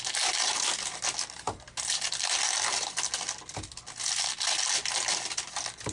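Foil trading-card pack wrappers crinkling and tearing as packs are ripped open by hand, with cards shuffled in the hands and a few light knocks, about 1.5, 3.5 and 5.8 seconds in.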